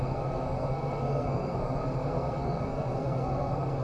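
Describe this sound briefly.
Airflow of an indoor vertical wind tunnel running at flying speed: a steady rush of air with a low hum underneath.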